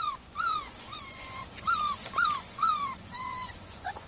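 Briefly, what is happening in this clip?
Young border collie puppies whining and yelping: many short, high calls in quick succession, each rising and falling in pitch.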